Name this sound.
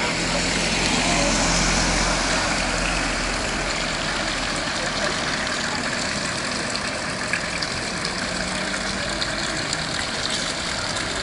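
vehicle engine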